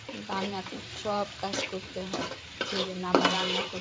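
Steel spatula stirring and scraping a spice masala around an aluminium kadai, giving repeated short pitched scrapes and clicks against the metal, over the steady sizzle of the masala frying in oil.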